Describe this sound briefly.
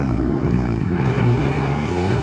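250cc four-stroke motocross bike engines revving up and down over and over as the riders try to power their bikes out of deep mud.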